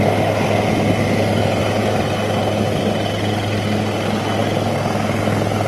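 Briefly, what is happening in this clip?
Helicopter hovering overhead: a steady, unchanging noise of main rotor and engine.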